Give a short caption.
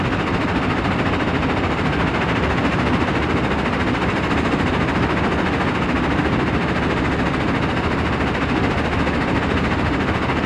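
Mobile rock crushing and screening plant running, with a continuous dense rattle of crushed rock tumbling over the vibrating screen decks and pouring off the conveyors.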